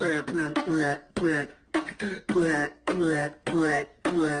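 A voice beatboxing: a quick, even run of short beat syllables with clicky onsets, about three a second.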